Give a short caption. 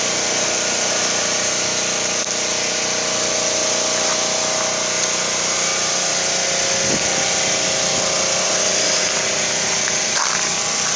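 Generator engine running steadily, a constant hum made of several steady tones.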